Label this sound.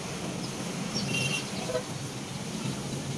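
ambient noise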